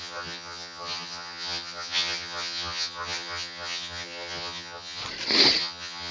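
Footsteps and dog paws crunching through dry fallen leaves on a woodland trail, with many small crackles. One short, louder sound comes about five and a half seconds in.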